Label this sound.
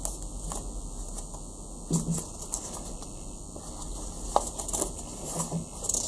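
paper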